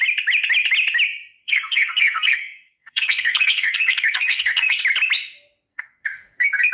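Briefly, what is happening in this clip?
Yellow-vented bulbul (trucuk) singing loudly.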